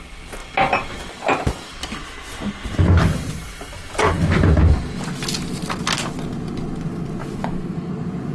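Kitchen clatter from making tea: a handful of sharp knocks and clinks of cupboard doors and crockery, the loudest about two and a half seconds in. A steady low hum sets in about halfway through.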